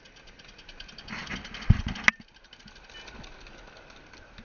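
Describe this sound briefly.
5-inch gauge coal-fired Martin Evans 'Simplex' steam locomotive and its train running along the track.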